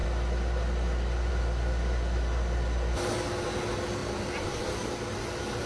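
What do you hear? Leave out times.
Pet grooming blow dryer running steadily, blowing air into a drying cage, with a steady hum.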